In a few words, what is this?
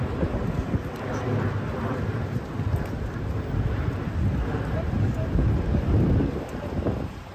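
wind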